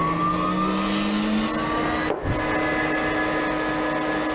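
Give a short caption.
CNC router spindle with a 6 mm two-flute end mill starting up on aluminium plate.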